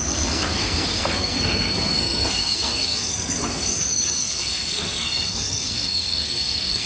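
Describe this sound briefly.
Container wagons of a freight train rolling past, wheels clattering over the rail joints.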